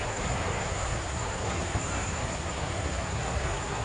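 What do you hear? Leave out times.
Steady outdoor ambience: an even rush of background noise with a constant high-pitched insect drone.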